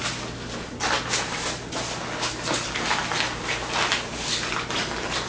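Nylon inflatable sleeping pad rustling in repeated swishes as it is rolled up tightly by hand, with the remaining air hissing out as it is pressed from the pad.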